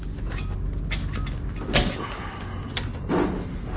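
Pliers gripping and prying a valve stem seal off the valve guide of an LS V8 cylinder head: a few light metal clicks and scrapes, the sharpest click about two seconds in, over a steady low hum.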